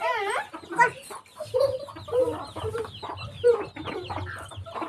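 Domestic chickens clucking: a string of short clucks and squawks a few times a second.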